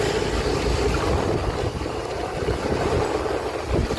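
Wind buffeting the phone's microphone during a ride on an open two-wheeler, over a steady low rumble from the moving vehicle.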